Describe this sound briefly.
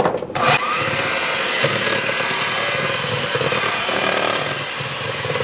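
Electric hand mixer running, its beaters whirring through the wet cake batter of eggs, sugar and oil.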